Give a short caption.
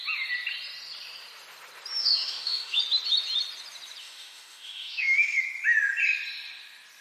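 Several songbirds singing and chirping, with overlapping phrases of short whistled notes, downslurred chirps and quick high trills that come in bursts with brief pauses between.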